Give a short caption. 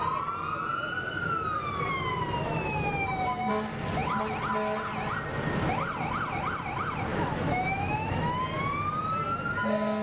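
Several fire truck sirens going at once, their pitches sliding up and down and overlapping.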